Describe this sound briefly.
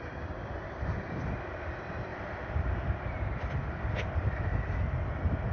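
Steady rolling rumble of board wheels on pavement while riding, with wind buffeting the microphone.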